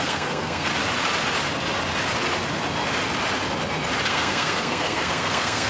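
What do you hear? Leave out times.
Intermodal freight train passing at speed: a steady rumble and clatter of steel wheels over the rail joints.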